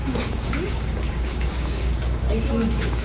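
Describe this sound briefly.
A dog's nails and shoes clicking and patting lightly on a hard store floor as they walk, over a steady low hum.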